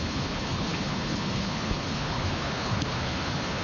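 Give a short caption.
A swollen stream rushing steadily over rocks.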